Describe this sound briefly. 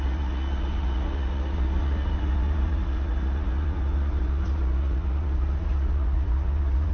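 Electric fan running: a steady deep rumble with a faint, even hum over it.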